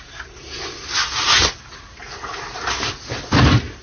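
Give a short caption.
A few brief knocks and scrapes of plastic seed trays and plant pots being moved about on a wooden potting bench, with quiet gaps between.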